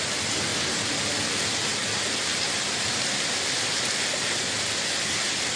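Heavy hail and rain pelting down, a steady, dense hiss with no let-up.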